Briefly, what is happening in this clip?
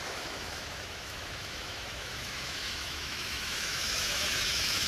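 Heavy rain falling steadily on a wet street, a continuous hiss.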